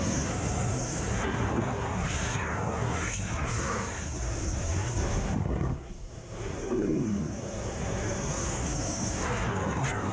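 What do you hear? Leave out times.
Loud, steady rush of freefall wind blasting over a helmet-mounted camera's microphone.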